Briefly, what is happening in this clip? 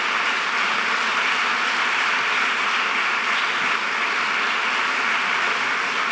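Audience applauding steadily.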